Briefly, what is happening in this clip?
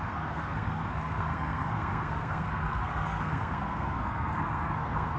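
Steady outdoor background noise: an even hiss with a low rumble beneath it and no distinct events.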